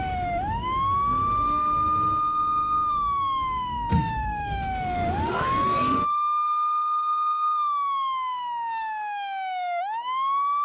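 Police-style siren wailing: a high tone held, then sliding slowly down and sweeping quickly back up, about every four to five seconds. It cuts off suddenly at the end.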